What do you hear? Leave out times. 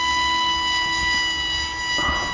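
Radio-controlled model aeroplane's motor and propeller whining steadily overhead.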